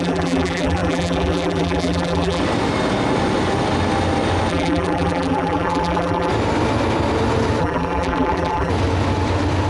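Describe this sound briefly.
Loaded ballast hopper cars of a freight train rolling past close by, a steady, loud rumble and clatter of steel wheels on rail.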